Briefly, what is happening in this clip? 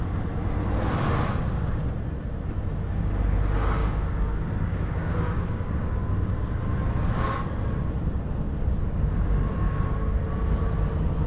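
Volvo FH 460 truck's 13-litre six-cylinder diesel engine and road noise while driving, a steady low rumble that shifts now and then.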